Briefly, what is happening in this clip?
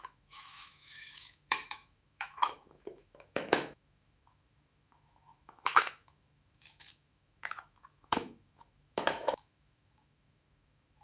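Small plastic sequin containers being handled, opened and emptied over a bowl of slime: scattered clicks, taps and rustling.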